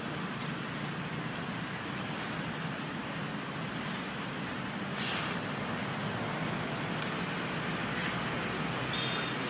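Steady outdoor background hiss, with a faint click about five seconds in and a few faint, high, short chirps and a thin slowly rising whistle in the second half.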